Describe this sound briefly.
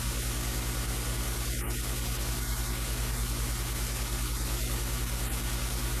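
A steady, even hiss with a constant low electrical hum under it: recording noise that does not change through the whole stretch.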